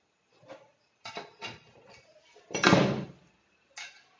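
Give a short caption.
Hammer blows on metal, tapping a bearing in a power tiller's cooling-fan housing.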